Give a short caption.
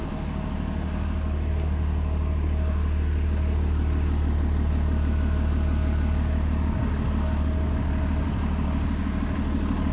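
City transit bus's diesel engine running close by.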